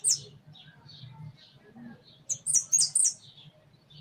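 Saffron finch chirping: two loud, high chirps right at the start and a quick run of loud, high notes just past the middle, over a steady series of softer chirps.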